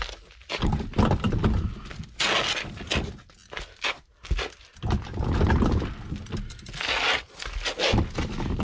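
Irregular thumps, scrapes and rustling of a person crawling and shifting about on a dirt-floored crawlspace.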